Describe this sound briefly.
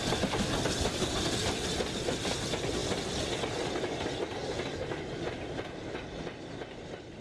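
Model train running along the track, its wheels clicking rapidly over the rail joints.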